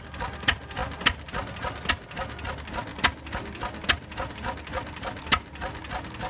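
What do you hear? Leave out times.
Vintage single-cylinder horizontal stationary engine with twin spoked flywheels, running slowly.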